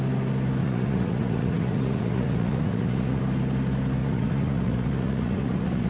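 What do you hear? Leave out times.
A vehicle's engine runs steadily, heard from inside the cabin while it drives along a dirt track.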